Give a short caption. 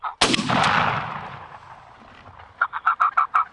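Wild turkey gobbler gobbling.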